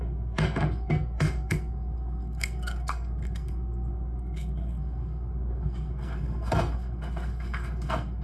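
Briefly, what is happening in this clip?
Kitchen handling sounds.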